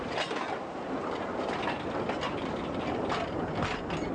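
Narrow-gauge railway wagon rolling past close by, its wheels clattering on the track with many sharp, irregular knocks; the clatter fades just after the end.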